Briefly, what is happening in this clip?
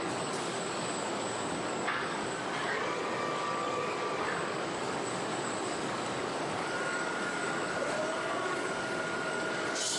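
Steady, loud running noise of an automated production line: a dense machine hiss and hum with a thin high whine throughout.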